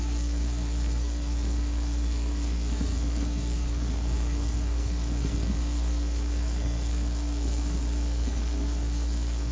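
Steady low electrical hum with even tape hiss, the background noise of an old cassette recording.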